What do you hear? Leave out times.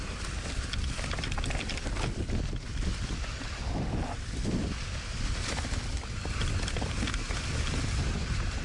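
Wind buffeting the microphone of a camera on a mountain bike during a trail ride: a loud, continuous rushing rumble with small scattered rattles.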